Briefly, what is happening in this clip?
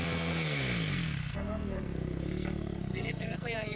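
KTM Duke single-cylinder motorcycle engine catching and being revved in a run of quick throttle blips.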